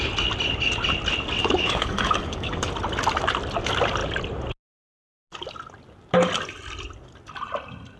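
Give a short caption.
Fish splashing and flapping in shallow water crowded inside a hand-held net, with irregular sloshes and drips as hands scoop among them.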